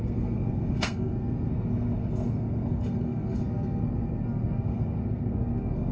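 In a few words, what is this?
train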